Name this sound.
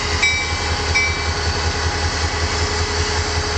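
locomotive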